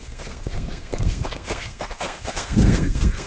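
Quick, uneven footsteps through dry grass, the stalks rustling underfoot with each stride.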